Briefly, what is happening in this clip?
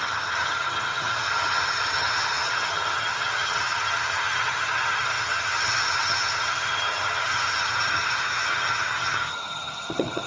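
Tormek T-7 water-cooled sharpening machine running with a steady motor hum.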